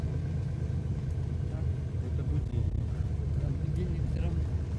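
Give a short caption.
Mercedes-Benz O530 Citaro city bus heard from inside the cabin while driving, a steady engine and drivetrain hum.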